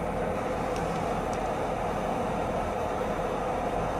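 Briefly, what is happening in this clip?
Steady background hiss with a low hum, unchanging throughout, with a few faint small clicks from tweezers handling the phone's board and cables.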